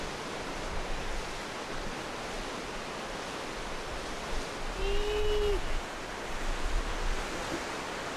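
Rushing mountain river: a steady hiss of fast water over rocks, with wind gusting on the microphone now and then.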